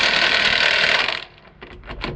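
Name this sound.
impact wrench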